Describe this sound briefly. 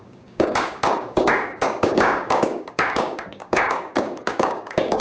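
A slow clap.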